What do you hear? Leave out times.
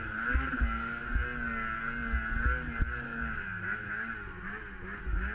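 Snowmobile engine running under throttle while climbing, its pitch rising and falling over and over as the throttle is worked.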